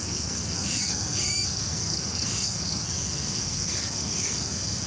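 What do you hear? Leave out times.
Steady high-pitched insect trill.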